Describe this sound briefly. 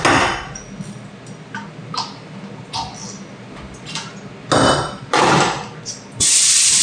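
Metal handling sounds inside a CNC mill enclosure.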